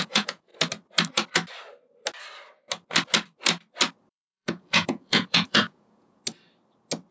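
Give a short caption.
Small magnetic balls clicking and snapping together in quick runs of sharp clicks with short pauses between, as they are placed one by one into a build.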